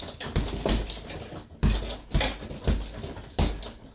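Bare-knuckle punches landing on a hanging heavy bag: about six sharp thumps at uneven spacing. The bag's chain jingles with the hits, because the bag hangs loose at the top.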